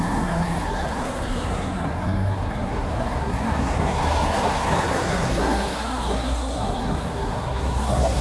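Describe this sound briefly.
Road traffic on a wet street.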